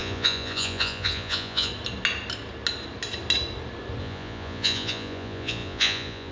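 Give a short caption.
A steel spoon clinking and tapping against metal as ginger-garlic paste is scraped out of a small steel bowl into the pan. A quick run of sharp metallic clinks.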